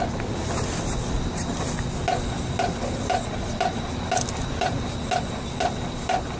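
Sharp percussive clicks at a steady two per second, starting a little over one and a half seconds in and stopping near the end, over a low murmur of background noise.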